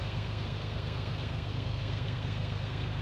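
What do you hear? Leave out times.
Boat engine running steadily as a low, even hum, with the rush of water and wind alongside.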